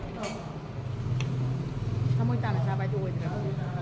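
Indistinct background voices over a steady low hum that swells louder through the middle, with a couple of light clicks.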